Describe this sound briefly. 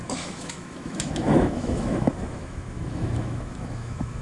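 Water splashing as a hooked crappie is fought and reeled up to the surface, with several short splashy noises.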